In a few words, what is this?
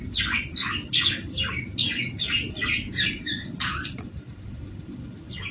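bird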